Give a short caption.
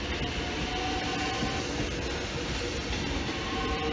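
X'Trapolis electric suburban train pulling away and accelerating: its traction motors give a whine that rises in pitch in several steps, over the rumble and clickety-clack of its wheels on the rails.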